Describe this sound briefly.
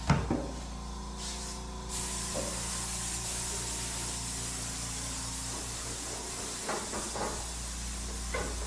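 Steady hiss of a compressed-air paint spray gun over a low steady hum.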